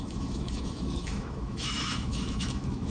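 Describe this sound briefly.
Rubber-gloved hands patting a croquette in panko breadcrumbs.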